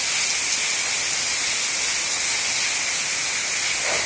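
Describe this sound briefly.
Heavy rain falling steadily.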